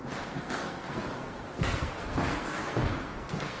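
Footsteps on a wooden floor: several dull thuds a little over half a second apart, starting about two seconds in.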